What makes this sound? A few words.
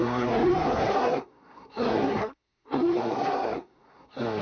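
bear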